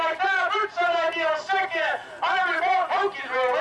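A man's voice talking rapidly and continuously, the track announcer calling the harness race down the stretch.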